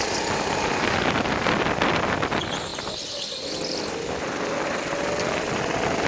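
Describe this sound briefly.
Go-kart's small engine revving up on the straights and falling off into the corners, lap after lap, with the tyres squealing through the bends.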